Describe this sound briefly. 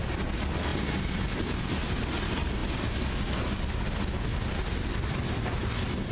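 Freight cars rolling past close by: a steady heavy rumble of steel wheels on rail, with repeated clacks as the wheels cross rail joints.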